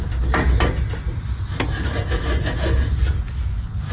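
Cherry Bomb glass-pack muffler being forced and twisted onto a steel exhaust pipe: metal scraping and rubbing, with a few sharp knocks in the first two seconds.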